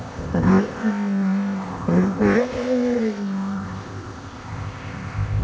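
2006 Lexus IS 250's 2.5-litre V6 free-revving through a J2 Engineering cat-back exhaust. It gives two sharp blips, about half a second and two seconds in, each sinking back slowly, then climbs again near the end and holds.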